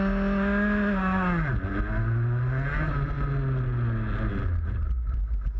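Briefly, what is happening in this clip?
125cc shifter kart's two-stroke engine heard onboard, its note climbing and dropping sharply again and again as it accelerates, shifts and backs off.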